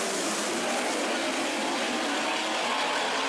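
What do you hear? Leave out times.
A pack of winged sprint cars running together on a dirt oval: many V8 engines blend into one loud, steady roar of engine noise.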